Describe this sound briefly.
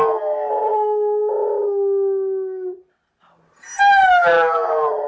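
A trail hound howling: three long howls, each starting high and sliding down in pitch.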